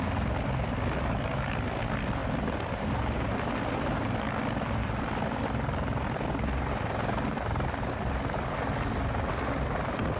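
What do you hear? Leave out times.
Fire department rescue helicopter hovering close overhead for a hoist, its rotor and engine running loud and steady.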